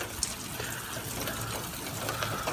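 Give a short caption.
Steady rain falling and water running on wet pavement, with a low steady hum underneath.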